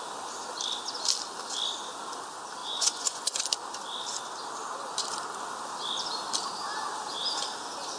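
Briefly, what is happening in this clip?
Small songbirds at a feeder.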